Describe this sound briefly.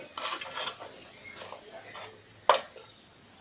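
Sliced onion pieces patter and rustle as they drop by hand into a steel mixie jar.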